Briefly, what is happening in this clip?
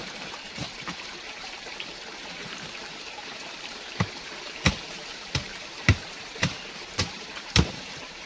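Small forest stream trickling steadily, with scattered sharp snaps and rustles of twigs and dry leaves being stepped on and handled.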